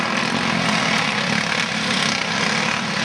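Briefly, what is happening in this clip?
Engines of several racing karts running hard at speed on a sprint track, a dense continuous buzz that swells and eases a little as the pack passes.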